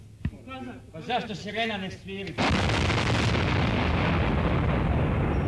Dubrovnik, October 1991, bombardment of town - Porporela, Radio Dubrovnik stuff surprised by shelling
recorded by the stuff of Radio Dubrovnik ( named in war days "Submarine by the course of 105 MGH"); one of the first shellings of the town core: explosions, counting hits, running away, the siren
Dubrovnik, Croatia, 5 October 1991